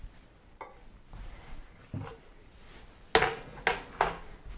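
Kitchen handling noises: a few light knocks, then a louder clatter about three seconds in as a baking tray is set down on a metal wire rack, followed by several more short knocks.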